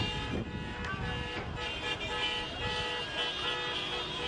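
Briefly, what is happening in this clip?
Street traffic with many car horns sounding steadily and overlapping, over the voices of a crowd.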